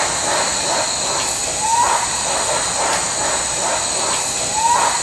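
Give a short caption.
Forest ambience: a steady high-pitched insect drone.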